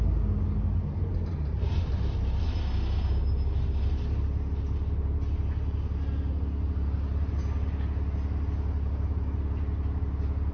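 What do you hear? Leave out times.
Alexander Dennis Enviro400 double-decker diesel bus running and driving, heard from inside the passenger saloon: a steady low rumble, with the engine note rising and falling several times.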